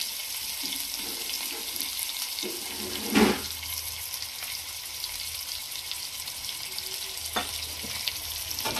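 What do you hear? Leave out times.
Whole spice-coated fish sizzling steadily in oil on an iron dosa griddle, with a few sharp crackles.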